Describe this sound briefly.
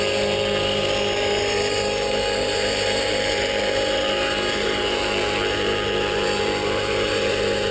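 Align T-Rex 450 Pro electric radio-controlled helicopter in an EC135 scale fuselage flying: a steady whine from its brushless motor and gears over the rush of the spinning rotor blades.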